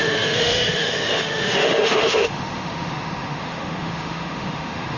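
Compressed air from an air-compressor blow gun hissing into a fired ceramic casting shell, blowing out leftover ash. The blast cuts off suddenly about two seconds in, leaving a quieter steady background.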